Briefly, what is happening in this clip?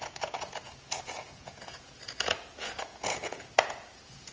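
Metal spatula scraping and breaking up pressed powder eyeshadow in a palette: a run of small scratchy scrapes and clicks.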